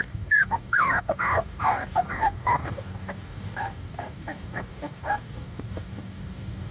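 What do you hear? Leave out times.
Two-week-old Labrador puppies squeaking and whimpering.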